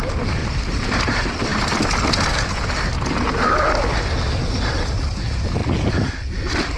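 Wind buffeting the microphone of a downhill mountain bike at speed, over the rattle and clatter of the bike on rough ground.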